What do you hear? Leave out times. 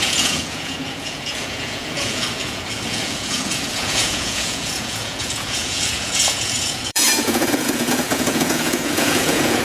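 Freight train of empty timber stake wagons behind a BR 232 diesel locomotive rolling slowly past, the wheels squealing in high steady tones over the rumble of rolling stock and the locomotive's diesel.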